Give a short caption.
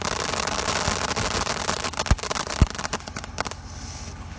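WISEGUY All-in-One Eruption firework fountain burning.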